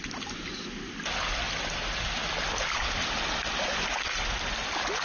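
Shallow seawater trickling and lapping over a coral reef flat at low tide. It grows louder about half a second in, with a low rumble underneath and a few faint clicks.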